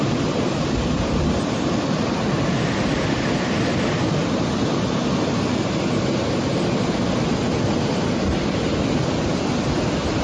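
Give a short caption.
Rain-swollen rocky cascade rushing and splashing into a pool.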